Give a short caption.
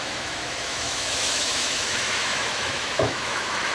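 Steady hiss of rain falling on wet paving and pipework, with a short knock late on.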